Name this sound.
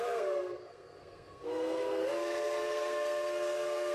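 steam whistle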